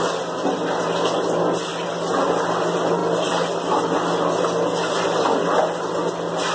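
Water running from a bathtub tap, a steady rush with a low hum under it.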